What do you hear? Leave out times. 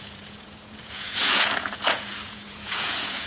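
Hand squishing and pulling foamy, bubbly slime: short bursts of soft crackling as air bubbles in the slime pop and tear.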